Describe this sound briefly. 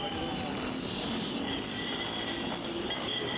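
Busy road-junction traffic: motorcycle, scooter and car engines passing in a steady din with voices in the crowd.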